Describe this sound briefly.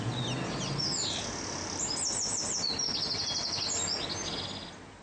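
Baby chicks peeping: many short, falling cheeps in quick succession.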